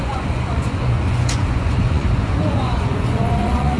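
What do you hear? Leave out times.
Busy city road traffic beside a sidewalk: a continuous mix of passing cars, motorcycles and buses.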